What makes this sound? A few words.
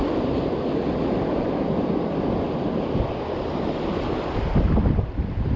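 surf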